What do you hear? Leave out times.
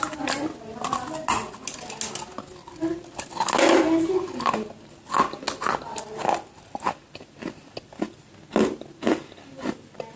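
Hard pieces of baked clay diya being bitten and chewed close to the microphone.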